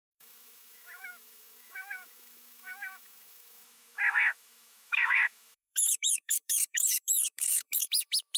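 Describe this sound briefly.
A run of animal sounds. First come a few short chirping calls.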